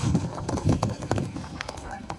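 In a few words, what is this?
handling noise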